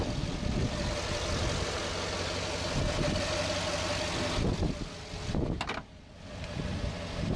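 The 6.2-litre Vortec V8 of a 2011 GMC Yukon Denali idling steadily, heard with the hood open, with a few sharp clunks about four and a half to five and a half seconds in.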